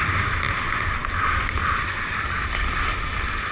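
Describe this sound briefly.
Skis sliding and scraping over packed snow, a steady hiss, with wind rumbling on the camera microphone; it eases off gradually as the skier slows.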